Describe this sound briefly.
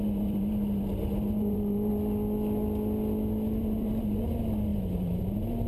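Honda S2000's four-cylinder engine through a Mugen exhaust, heard from inside the cabin while lapping a track.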